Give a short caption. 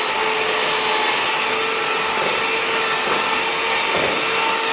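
Electric hand mixer running steadily at one speed with a high motor whine, its beaters whisking raw eggs in a plastic bowl until whites and yolks are blended.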